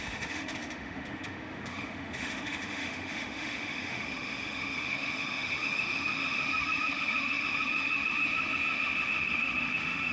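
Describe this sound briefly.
Thameslink Class 700 electric multiple unit running on the line.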